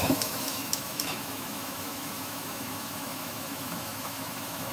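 Steady kitchen hum and hiss, with a few light clicks and taps in the first second or so.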